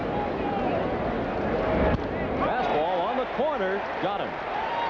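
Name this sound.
crowd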